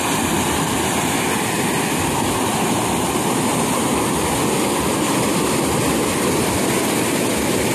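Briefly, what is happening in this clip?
Steady rush of a rocky stream's flowing water.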